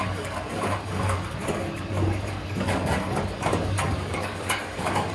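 French fries production line machinery running: the conveyor and potato-cutter motors make a steady low hum, with irregular knocks and clatter throughout.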